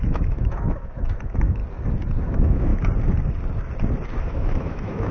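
Wind buffeting the microphone of a mountain biker's action camera during a ride on a bumpy dirt singletrack, a loud steady rumble broken by frequent knocks and rattles as the bike jolts over the ground.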